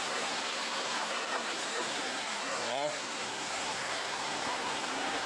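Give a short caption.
The Lütschine, a mountain river swollen in flood, rushing loudly and steadily over its rapids.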